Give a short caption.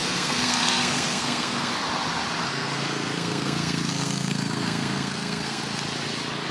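Road traffic passing close by.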